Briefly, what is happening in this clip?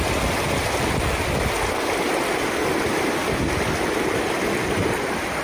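Floodwater flowing fast, a steady rush of running water from the overflowing river, with wind buffeting the microphone a few times.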